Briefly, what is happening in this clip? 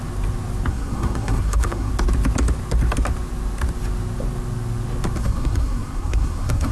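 Typing on a computer keyboard: irregular spells of key clicks with short pauses between them, over a low steady hum.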